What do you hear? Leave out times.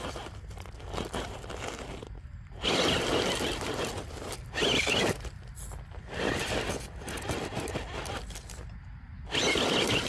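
RC rock crawler climbing rock.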